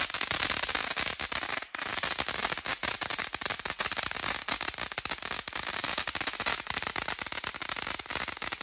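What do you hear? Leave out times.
TNT Retro Finale Fountain, a ground fountain firework, burning with a dense, continuous crackle over the rush of its spark jet.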